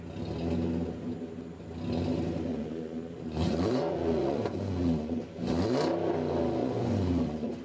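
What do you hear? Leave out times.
Exhaust of a Seat Toledo's 2.3-litre 10-valve VR5 engine.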